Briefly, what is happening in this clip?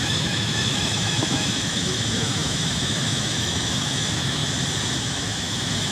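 Steady, high-pitched chorus of insects droning in the surrounding forest.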